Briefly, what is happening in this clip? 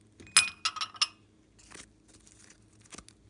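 Hands handling foam craft pieces on plates: rustling and scraping.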